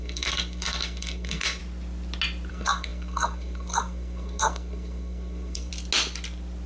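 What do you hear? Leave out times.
Cooked king crab leg shell being cracked and pulled apart by hand: irregular sharp cracks and snaps.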